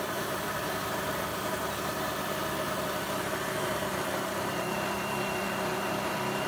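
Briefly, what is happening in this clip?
Chop saw's 14-inch (355 mm) abrasive cutoff wheel grinding through a round metal bar, a loud steady grinding.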